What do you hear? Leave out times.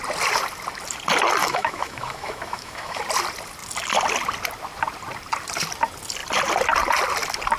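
Canoe paddle strokes.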